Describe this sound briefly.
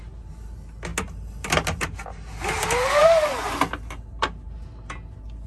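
Blackout blind on a Mk3 sleeper coach window being raised: a few clicks from the handle.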